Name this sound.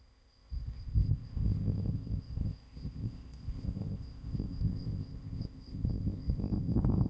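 wind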